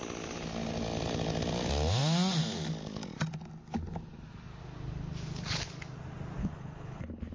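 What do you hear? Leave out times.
Chainsaw revved up and down a few times.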